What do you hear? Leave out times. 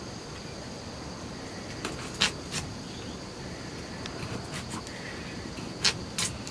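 Scattered small sharp clicks of raw potato being cut against an upright curved blade, over a faint steady insect drone.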